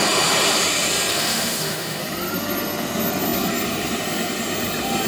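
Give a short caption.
Turbine engine of a radio-controlled model jet running on the ground: a steady rushing roar with a very high whine on top.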